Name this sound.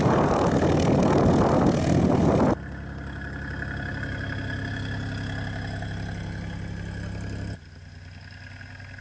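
aircraft engine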